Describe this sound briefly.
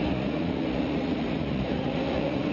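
Sport motorcycle engine at racing revs, heard from the rider's helmet over steady wind noise. The pitch sinks as the bike slows into corners and climbs as the throttle opens again.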